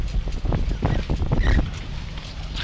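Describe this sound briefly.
Wind buffeting the microphone on a small sailboat under sail, a heavy gusting rumble, with brief indistinct voices.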